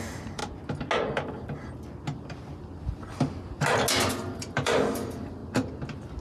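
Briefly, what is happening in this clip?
Irregular metal clanks, knocks and rattles, with scraping in between, as parts of an old Whirlpool belt-drive washer's cabinet and mechanism are worked on with hands and tools during dismantling. Clothing rubs close to the microphone.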